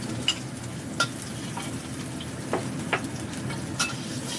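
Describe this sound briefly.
Chopped green onion sizzling steadily in oil in a wok, fried on low heat until fragrant.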